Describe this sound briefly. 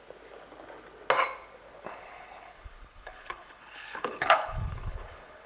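A plastic juice jug and a drinking glass being handled, with a few short knocks and clinks.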